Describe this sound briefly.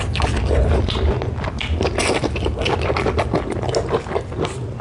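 A person eating close to a clip-on microphone: slurping and chewing, with many quick wet clicks and crunches.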